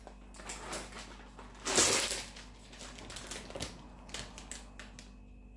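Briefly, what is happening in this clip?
Plastic food packaging crinkling and rustling with small clicks as a tray of minced meat is peeled open and emptied into an enamel pot.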